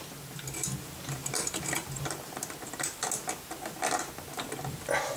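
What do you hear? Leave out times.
Irregular small clicks, taps and scrapes of a metal tower CPU heatsink and its mounting hardware being handled and seated onto the bracket while the screws are lined up.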